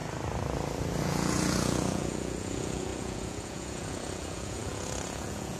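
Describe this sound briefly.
Steady road traffic.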